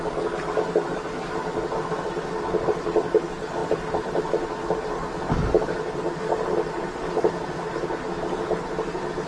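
Fillet knife cutting through channel catfish belly meat and along the rib cage on a cutting board: many small clicks and ticks over a steady background hiss, with one dull bump a little before five and a half seconds in.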